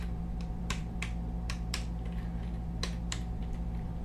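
Computer keyboard being typed on: about a dozen sharp keystroke clicks at an uneven pace, a couple a second, over a steady low electrical hum.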